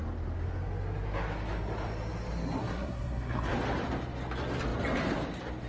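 Scrap-yard material handler's grapple grabbing and dragging steel scrap in a steel dump trailer: metal clanking and scraping over a steady diesel engine hum, the clatter starting about a second in.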